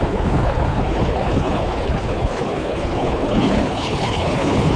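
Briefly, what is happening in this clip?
Wind buffeting the microphone over waves washing against a jetty: a loud, steady rumble and hiss that swells and eases.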